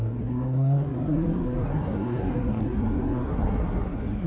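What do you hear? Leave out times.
A 2024 Nissan Altima's 2.5-litre four-cylinder engine, driving through its CVT, pulling away from a stop under acceleration, heard from inside the cabin.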